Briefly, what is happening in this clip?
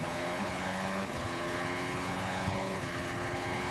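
2016 Red Bull RB12 Formula One car's turbocharged V6 hybrid engine accelerating hard. Its pitch climbs and drops back several times as it shifts up through the gears.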